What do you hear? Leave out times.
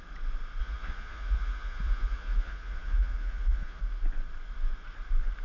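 Plastic canoe hull dragged over dirt and rock, heard through the hull as an uneven scraping rumble with small knocks, over a steady high drone in the background.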